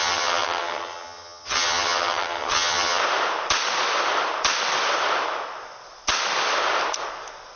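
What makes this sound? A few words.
pistol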